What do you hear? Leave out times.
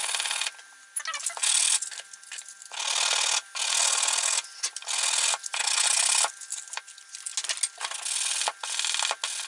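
Sandpaper rubbed back and forth by hand on a wooden acoustic guitar bridge, cleaning the gluing surface after the bridge lifted off. The strokes are uneven, with short pauses.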